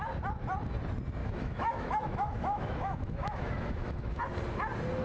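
A dog yapping in quick runs of short, high yaps, about five a second, with pauses between the runs, over a steady low rumble.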